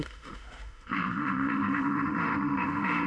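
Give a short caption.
A deer stag calling: three long, deep calls, the first the longest.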